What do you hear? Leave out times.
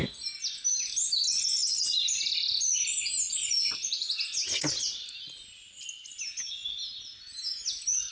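Many small birds chirping continuously.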